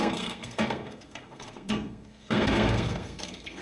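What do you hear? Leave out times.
Hand socket ratchet clicking while a rusted inner-fender bolt is backed out, with metal tools knocking and clattering on rusty sheet metal. The clicks come irregularly.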